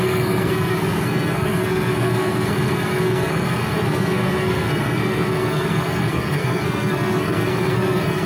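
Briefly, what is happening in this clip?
Induction hob running with a steady electrical hum and fan noise.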